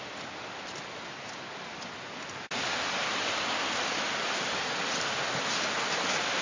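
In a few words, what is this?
river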